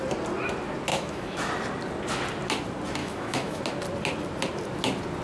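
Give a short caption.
Kitchen knife clicking against the bottom of a steel tray as it cuts through set tender coconut halwa.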